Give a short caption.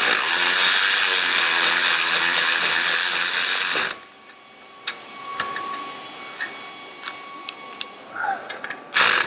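Cordless electric ratchet running in bursts as it spins nuts off the old turbocharger's studs.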